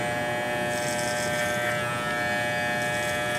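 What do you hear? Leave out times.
WAHL Basic Pet Clipper running with a steady buzz as it is drawn down a Miniature Schnauzer's side, cutting through the coat.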